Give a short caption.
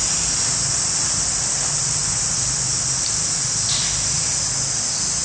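Steady high-pitched insect chorus droning throughout.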